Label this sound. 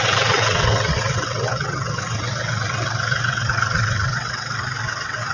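engine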